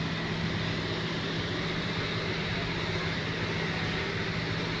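A steady machine hum: a constant low drone over an even hiss, unchanging throughout.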